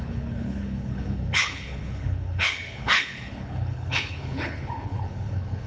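Small dogs at play giving about five short, sharp yips and barks in the middle of the stretch, over a steady low hum.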